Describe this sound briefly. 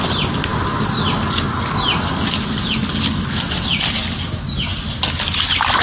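Wet mud squelching and shallow water sloshing under bare feet and hands.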